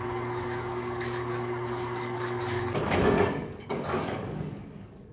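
Hollymatic 3000 mixer-grinder running empty, its electric motor giving a steady hum as the mixing paddle shaft turns in the stainless hopper. About three seconds in, a louder rattling clatter takes over, with a sharp knock a little later, then the sound fades away.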